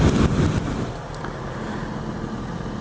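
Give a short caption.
Yamaha XJ6 inline-four motorcycle running at highway speed with wind rushing over the microphone.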